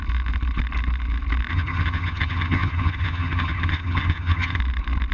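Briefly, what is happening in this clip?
Mountain bike rolling fast down a gravel road, heard from a camera mounted on the bike: a loud, steady rumble of wind on the microphone mixed with the grainy noise of tyres on loose gravel.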